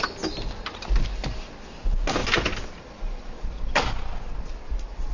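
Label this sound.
axe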